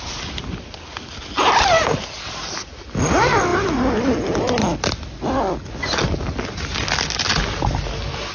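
Tent door zipper being pulled open, with several quick rasps in the second half. Before that, in the first half, come wavering, voice-like calls that rise and fall in pitch.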